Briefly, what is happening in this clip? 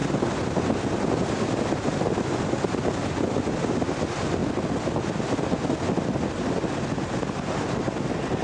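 Steady cabin noise of a Lotus Elan M100 at speed, its 1.6-litre four-cylinder engine running under even load, mixed with tyre and wind noise.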